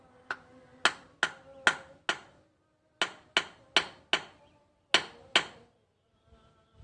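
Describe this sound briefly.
A hand hammer striking metal on a small anvil.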